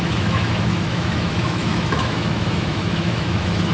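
Tap water running steadily from a rubber hose on a lab sink tap into a stainless-steel sink, rinsing crystal violet stain off the slides of a Gram stain.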